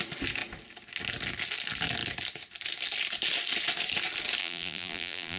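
Crinkling of a plastic Panini Adrenalyn XL booster pack wrapper as it is handled and opened by hand. It is quieter at first and gets louder about one and a half seconds in.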